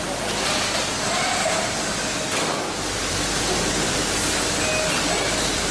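Steady mechanical noise of automated cage-washing machinery and an industrial robot arm, with a few short, faint whines. A low hum grows louder about three seconds in.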